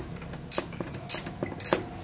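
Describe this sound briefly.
Irregular metallic clicks and clinks of a socket wrench loosening the cylinder head bolts on a small lawnmower engine.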